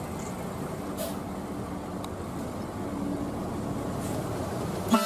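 Hino coach's diesel engine running as the bus turns slowly across wet pavement, growing a little louder. Near the end a bus horn starts a loud, steady single-pitched blast.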